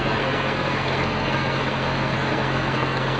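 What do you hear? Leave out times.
Fire engine running steadily: a constant low engine hum under an even rushing noise.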